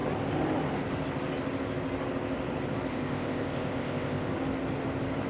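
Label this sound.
drag car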